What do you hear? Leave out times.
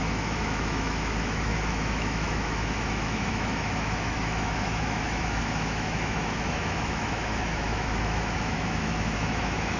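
Cessna 172P's four-cylinder Lycoming O-320 engine and propeller running steadily in cruise flight, a constant low drone heard from inside the cabin.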